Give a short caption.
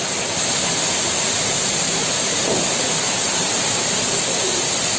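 Rushing water of a rocky forest stream.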